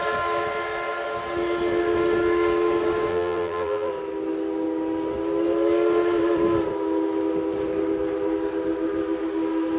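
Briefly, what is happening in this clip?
Steam whistle of Tweetsie Railroad locomotive No. 190 blowing.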